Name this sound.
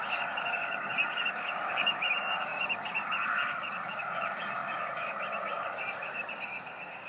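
animal chorus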